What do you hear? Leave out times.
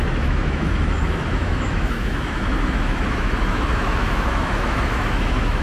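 Steady city road traffic noise.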